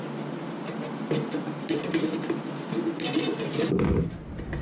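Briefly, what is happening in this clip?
Irregular clicks and clinks of pliers and wire against the metal frame of an ice maker's ice-cutting grid.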